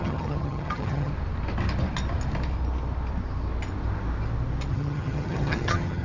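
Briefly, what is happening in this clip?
John Deere 245G track excavator's diesel engine running steadily under load as it digs in dirt and concrete debris, with scattered sharp clanks and knocks from the bucket working the pile.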